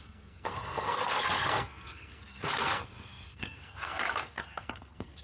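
Oil drain pan scraped across a concrete floor into position under the car, in three scrapes, the longest and loudest about half a second in, with a few light knocks and clicks between them.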